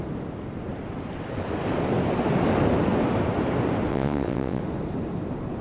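Atlantic surf breaking on a sandy beach: a wave crashes and rushes in, swelling to a peak about halfway through and then washing back down into the steady rumble of the surf.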